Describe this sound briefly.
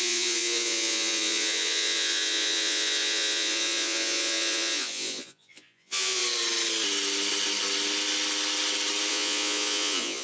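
Corded electric jigsaw cutting through a thick wooden board, running in five or six stretches broken by short pauses.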